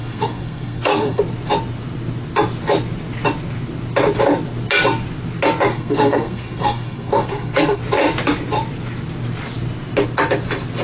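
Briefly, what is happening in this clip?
Wrench working the 1 1/16-inch main bearing cap nuts on an antique hit-and-miss engine: irregular clusters of short metallic clicks and clinks.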